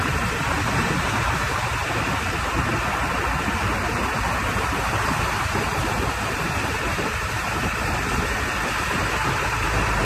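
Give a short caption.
A vehicle driving slowly along a gravel quarry road, heard from inside: steady engine and road noise.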